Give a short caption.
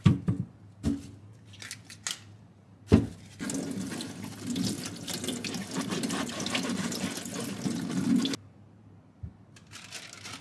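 Kitchen tap water running into a stainless steel sink in two long spells.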